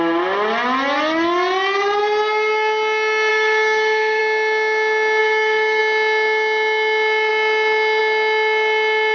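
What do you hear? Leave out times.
E57 electromechanical fire-brigade siren on a roof mast, sounding for the monthly siren test.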